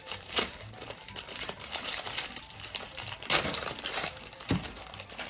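Packaging of a Twix Caramel Centres cookie packet crinkling and crackling as it is handled and opened by hand, with a couple of sharper crackles, about half a second in and again near the middle.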